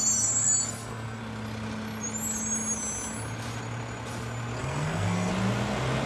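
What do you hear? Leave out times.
Diesel engine of a Mack LEU garbage truck with a McNeilus rear-loader body, revving up and settling back several times as the truck pulls ahead and stops along its route.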